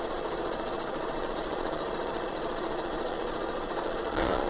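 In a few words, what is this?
sewing machine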